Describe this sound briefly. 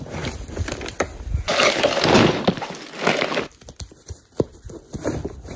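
Camping gear being unpacked from a plastic sled: rustling bags and packs, a few sharp knocks of gear on the sled, and footsteps in dry grass.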